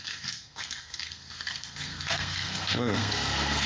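Handling noise from a phone being carried while walking: soft scattered rustles and clicks. About halfway through, a steady hiss of background noise rises, and a short voiced "ah" comes near the end.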